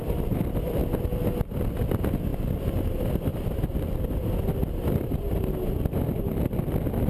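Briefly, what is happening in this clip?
BMW Z4 M Coupe's 3.2-litre straight-six engine heard from inside the cabin while the car is driven hard on a track lap. Its pitch climbs and drops again and again with throttle and gear changes, over a dense rumble of road and wind noise.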